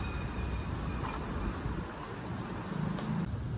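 Steady low rumble of busy street background noise, with a short tick about three seconds in.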